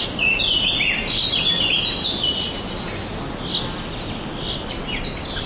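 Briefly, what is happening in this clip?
A dense chorus of many birds chirping and twittering, a near-continuous run of short high notes, with now and then a thin, high, falling whistle above them.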